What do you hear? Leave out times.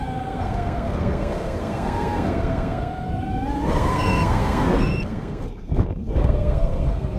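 Racing quadcopter's four brushless motors (Racerstar BR2306S 2700KV on three-blade 5045 props) whining, rising and falling in pitch with the throttle, over a rush of wind and prop wash on the onboard camera's microphone.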